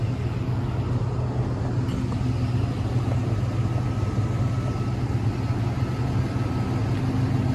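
A vehicle engine idling, a steady low rumble, with a faint high whine for a few seconds in the middle.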